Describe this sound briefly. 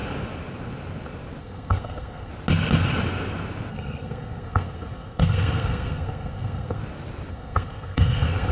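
Aerial firework shells bursting.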